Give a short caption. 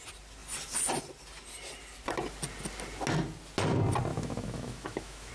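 Restored hand drill parts, wooden handles and steel pieces, being handled and fitted together on a wooden table: scattered clicks, taps and rubbing.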